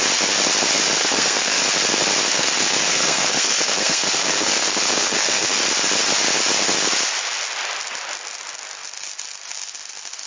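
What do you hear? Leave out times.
High-voltage discharge at about 150 kV crackling and hissing steadily.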